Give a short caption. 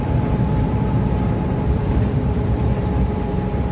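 Road noise of a car driving at steady speed, heard from inside the cabin.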